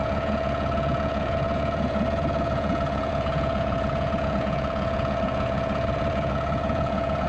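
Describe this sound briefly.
Yamaha 6hp two-stroke outboard motor running steadily with its leg in a test drum, at one even pitch. The cooling tell-tale has just been cleared of gravel that was blocking it, so cooling water is flowing again.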